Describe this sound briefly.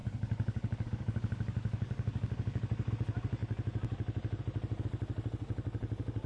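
ATV engine running steadily at low revs close by, with an even rapid pulsing and no revving.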